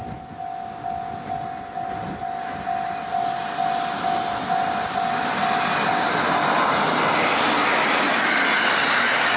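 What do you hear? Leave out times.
Japanese railway level-crossing alarm ringing its steady repeating tone while a JR Tokaido Line train passes over the crossing.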